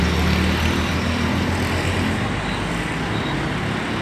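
A road vehicle's engine hum fading away over the first second or so, leaving steady street traffic noise.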